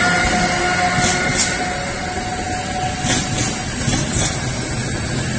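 Siemens Vectron electric locomotive passing with a steady whine that fades out about halfway through, then passenger coaches rolling by with wheel-on-rail noise and a few brief high clicks.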